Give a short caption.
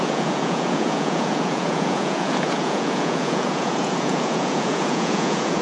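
Fast creek water rushing over rocky riffles, a steady even rush close to the water's surface.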